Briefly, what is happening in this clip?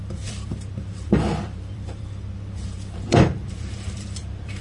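Silicone spatula scraping sticky cake batter out of a mixing bowl.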